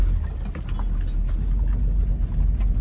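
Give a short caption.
Cab interior noise of a Suzuki Carry mini truck driving over a rough, potholed dirt road: a steady low rumble of engine and tyres with scattered knocks and rattles.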